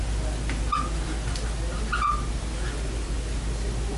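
Dry-erase marker writing on a whiteboard, squeaking briefly twice, about a second in and again a little past two seconds, with a few faint ticks over a steady low hum.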